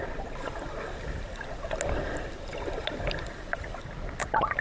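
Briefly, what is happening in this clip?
Muffled underwater water noise: a steady low rumble and gurgle, broken by scattered sharp clicks and crackles.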